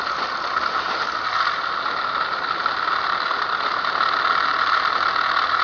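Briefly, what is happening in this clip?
Steady rushing wind and road noise picked up by an action camera mounted on a moving motorcycle, with no clear engine note.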